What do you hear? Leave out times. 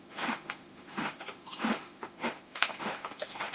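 Funyuns onion-flavoured corn snack rings being bitten and chewed: a run of irregular, sharp, dry crunches.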